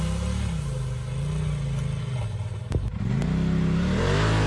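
Side-by-side UTV engine revving up and down as it crawls up rock ledges, with a sharp knock about three seconds in and a rise in revs near the end.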